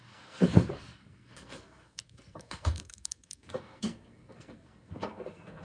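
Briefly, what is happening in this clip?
A person climbing off a bed and moving about the room.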